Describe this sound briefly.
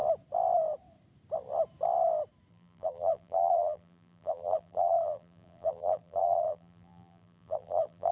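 Spotted dove cooing.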